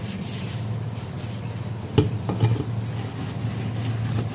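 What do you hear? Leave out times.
Stainless steel kitchen sink being scrubbed with cleaning powder and a crumpled plastic bag: a steady rubbing and scraping on the metal.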